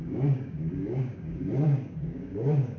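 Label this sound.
motorcycle engine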